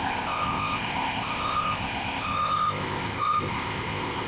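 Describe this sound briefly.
Reversing alarm beeping in short bursts over the steady running of tractor diesel engines.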